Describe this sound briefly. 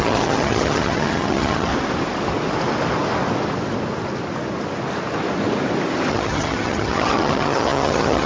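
Ocean surf breaking on a sandy beach.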